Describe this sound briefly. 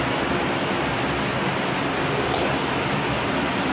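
Padded sparring sticks striking each other and the fighters in stick-fighting sparring.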